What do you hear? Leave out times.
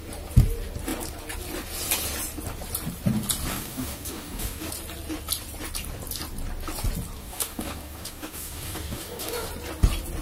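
Close, faint mouth sounds of people eating by hand: chewing, lip smacks and scattered crunchy bites.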